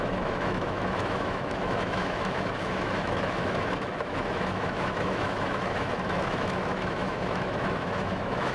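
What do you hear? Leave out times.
Heavy rain falling on a car's windscreen, heard from inside the car.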